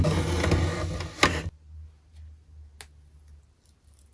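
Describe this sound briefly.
Rotary paper trimmer being worked over a printed label sheet.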